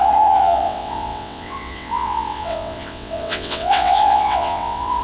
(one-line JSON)
{"title": "Negast forest, Schupperbaum, Rügen - Owl [Waldkauz] concerto #3", "date": "2021-11-12 00:05:00", "description": "Waldkauzes in the autumn woods - the higher pitched \"ki-witt\" is the female call - the classical \"huuu-huu\" is male owl - there seem to be more than 2?\novernight recording with SD Mixpre II and Lewitt 540s in NOS setup", "latitude": "54.37", "longitude": "13.28", "altitude": "14", "timezone": "Europe/Berlin"}